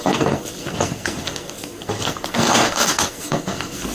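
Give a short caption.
Light clicks of cut onion pieces dropped into the plastic bowl of a Butterfly hand-pulled food chopper.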